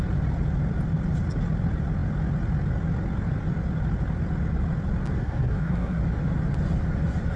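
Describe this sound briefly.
A steady low rumble of background noise, with a few faint clicks.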